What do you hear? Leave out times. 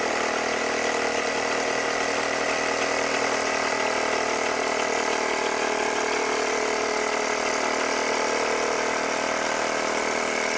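Ultralight aircraft's engine and propeller running steadily on the ground.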